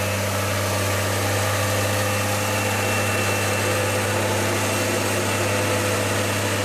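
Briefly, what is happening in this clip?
New Holland tractor's diesel engine working on a silage clamp, pushing and packing chopped maize.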